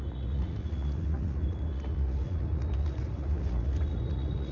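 Taxi cab driving, heard from inside the cabin: a steady low rumble of engine and road noise.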